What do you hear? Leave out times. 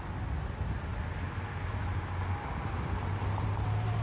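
Big-rig diesel engines running at low speed.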